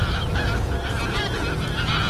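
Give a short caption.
Greylag geese honking in flight, the calls coming in several bouts, over a steady low rumble.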